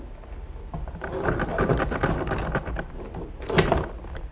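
Rapid small clicks and rattles of parts and tools being handled on a workbench, with one sharper click near the end.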